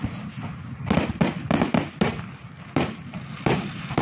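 Aerial firework shells bursting overhead: an irregular series of about ten sharp bangs, bunched closest between a half and two seconds in.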